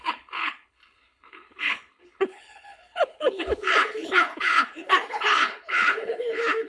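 Young children laughing and giggling: a few short bursts early on, then a long run of laughter from about two and a half seconds in.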